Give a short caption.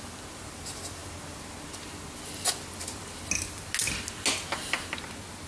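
Teflon tape being wrapped around a spark plug's threads: faint rubbing and crinkling of the tape.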